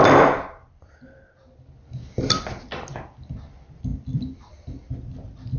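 Handling noise of metal and wire: a loud clatter right at the start, a cluster of sharp clinks and clicks about two seconds in, then faint low knocks, as pliers and bundled wires knock against a drill-mounted wire stripper head.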